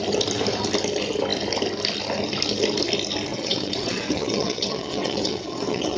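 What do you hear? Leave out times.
Homemade indoor waterfall fountain running: thin streams of water falling down its carved channels and splashing steadily into the basin at its base.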